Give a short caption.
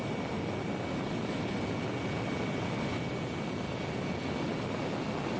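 Helicopter running steadily, heard from on board: a dense, unbroken rotor and engine noise with a faint, steady high whine running through it.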